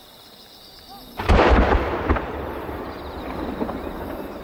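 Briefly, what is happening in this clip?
Six 30 cm (10-go) firework shells fired at once from their mortars.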